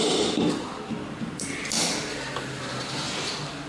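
Sharp clicks from a fiber optic cleaver as its clamp lids are pressed shut on the fiber: two quick clicks at the start and one more about two seconds in.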